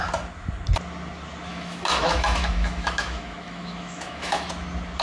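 Metal beaters being fitted into an electric hand mixer, which is not running: a sharp click about half a second in, then several lighter clicks and rattles of metal against the mixer's plastic body.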